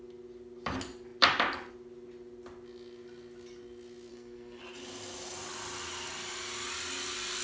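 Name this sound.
flex shaft drill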